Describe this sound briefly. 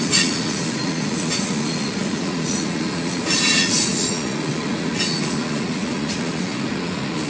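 Freight train's cars rolling past a grade crossing: a steady low rumble from the wheels on the rails, broken by many sharp clicks and brief high metallic squeals from the wheels.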